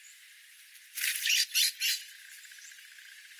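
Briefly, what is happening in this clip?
Small birds give a run of short, high, falling chirps.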